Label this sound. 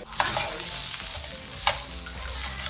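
frying food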